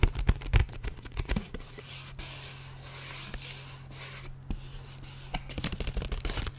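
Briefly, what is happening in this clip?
Fingers tapping, scratching and crinkling a plastic blister pack with a cardboard backing, held right at the microphone: a dense run of rapid clicks and rustles.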